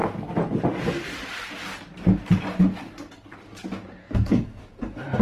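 Cardboard packaging being handled: a scraping rustle of cardboard sliding against cardboard, then a series of knocks and thumps as the box inserts and a foam-packed part are lifted out and set aside.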